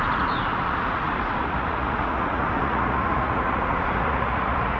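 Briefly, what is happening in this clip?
Heavy jet airliner landing.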